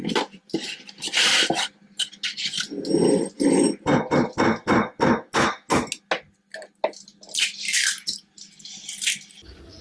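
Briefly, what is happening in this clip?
Kitchen handling noises: knocks and clatter as a plastic milk bottle and an egg carton are set down and handled on a wooden counter, with short rustles.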